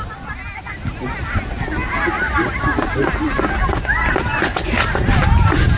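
A group of children calling out and shouting over one another, with a few sharp taps in the second half.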